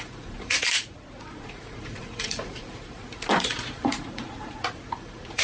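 Sharp clicks and snaps of a hand wire stripper cutting and stripping insulation from the wires of a power cord, in several separate strokes, with a quick double snap about half a second in and another near the end.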